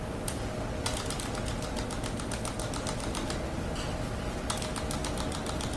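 Computer keyboard keys tapped: a single keystroke, then a long run of rapid, evenly spaced taps and a shorter run near the end, as typed text in a terminal command is deleted.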